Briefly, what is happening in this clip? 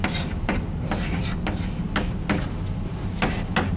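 Chalk writing on a blackboard: a quick, irregular run of short chalk taps and scrapes as words are written, over a low steady room hum.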